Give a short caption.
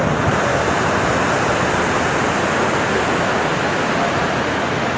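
Fast mountain river rushing over boulders: a steady white-water rush.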